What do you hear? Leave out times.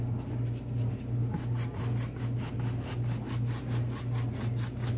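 Stiff-bristled paintbrush dry-brushing paint onto a hardened paper clay pumpkin and wiping off on a paper palette.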